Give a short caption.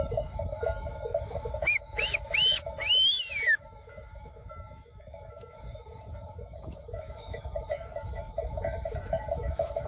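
Bells on a large flock of walking sheep clanking together continuously over the low rumble of many hooves on dry ground.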